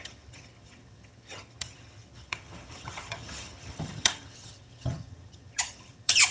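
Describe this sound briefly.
Screwdriver backing a screw out of a Bosch angle grinder's housing.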